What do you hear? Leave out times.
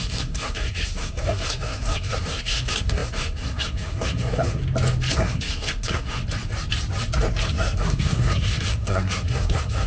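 Pestle grinding and rubbing a thick, gritty rujak cingur sauce in a large stone mortar (cobek): continuous scraping strokes of the pestle against the stone through the paste, over a steady low hum.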